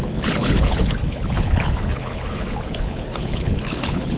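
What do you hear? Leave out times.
Wind rumbling on the microphone aboard a kayak, with water lapping and scattered small clicks and knocks.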